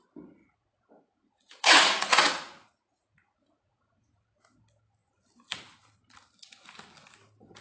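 A sheet of A4 paper being handled and laid flat on cardboard: a loud crackling rustle about one and a half seconds in that lasts about a second, a brief rustle about five and a half seconds in, then faint rustling near the end.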